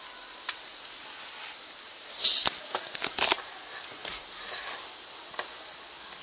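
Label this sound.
rustling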